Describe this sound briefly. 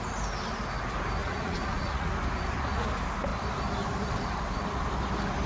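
Honeybees buzzing steadily around the entrance of a Warré hive.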